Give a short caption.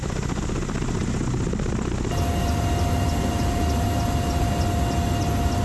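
Military helicopters in flight: rotor and turbine engine noise with a steady high turbine whine. The sound changes abruptly several times, with a different whine each time.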